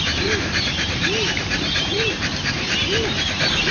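A dog whining softly: five short rising-and-falling whimpers, about a second apart.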